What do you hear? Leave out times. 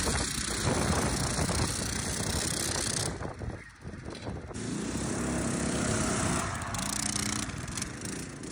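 Small engines of a tracked chair and a go-kart running hard as the two machines pull against each other on a tow strap.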